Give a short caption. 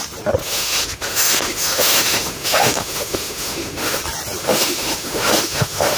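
Footsteps through tall grass and weeds, with stalks and brush rustling against legs and the handheld camera, in an irregular walking rhythm.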